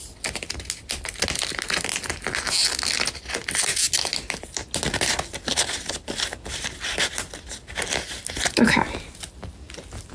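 Clear plastic photocard binder sleeves crinkling and rustling as paper filler cards are handled and slid in and out, with many small sharp clicks and crackles.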